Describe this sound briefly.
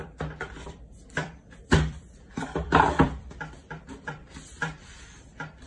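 Two wooden boards being pushed together along a glued biscuit joint and shifted on a tabletop: scattered light knocks and scrapes of wood.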